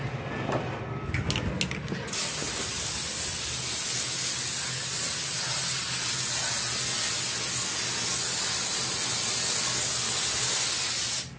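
Aerosol can spraying in one long continuous hiss of about nine seconds, starting about two seconds in and cutting off sharply near the end. Before it come a few knocks and rustles.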